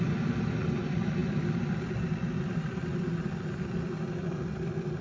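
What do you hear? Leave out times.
Cuisinart JK-17P1 stainless steel electric kettle heating water, a steady rumble that slowly fades.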